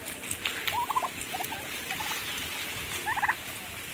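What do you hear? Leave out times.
Domestic turkeys calling.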